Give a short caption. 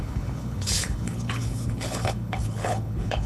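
A glass liquor bottle is handled and uncapped, giving scattered light clicks, taps and small clinks of glass and cap.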